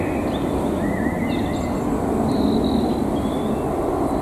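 Small birds chirping in short phrases over a steady low outdoor rumble.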